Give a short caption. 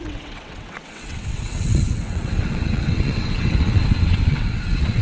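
Mountain bike rolling down a dirt and gravel trail: tyres crunching over stones, with the bike rattling and a low rumble.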